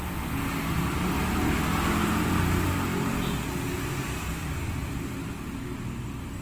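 A steady low rumble that swells about one and a half to two and a half seconds in and then eases off.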